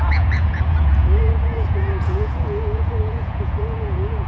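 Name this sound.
voices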